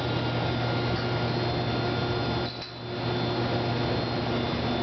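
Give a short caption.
Tornado 60.70 air-driven airless paint pump and its belt-driven piston air compressor running during spray painting.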